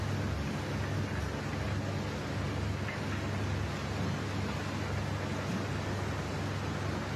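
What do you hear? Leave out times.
A steady, loud engine or pump drone with a constant hiss of high-pressure water jets spraying across a steel barge deck to wash off crushed iron ore.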